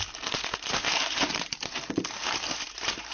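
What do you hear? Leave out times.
Foil trading-card pack wrappers crinkling and being torn open by hand, one pack after another, in irregular bursts of crackle.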